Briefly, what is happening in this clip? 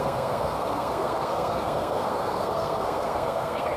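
Steady outdoor background noise, with faint, short, high bird chirps scattered throughout.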